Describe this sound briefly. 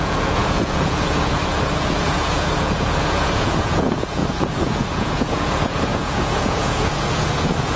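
Heavy truck's engine running steadily, its low hum under a constant rush of noise.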